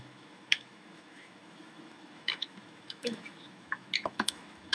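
Scattered light clicks and taps, about seven in all and irregularly spaced, from a plastic fashion doll and its box packaging being handled.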